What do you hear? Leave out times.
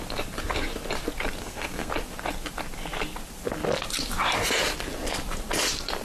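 Close-miked chewing and wet mouth sounds of a person eating cream cake with berry filling: a dense, irregular run of smacks and clicks.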